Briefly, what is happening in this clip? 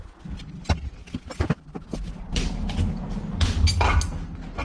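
A cloth rag rubbing over Yamaha RXS 115 alloy engine casings, with frequent knocks and clunks as the casings are turned over and set down on the workbench. They are being wiped clean with acetone before painting.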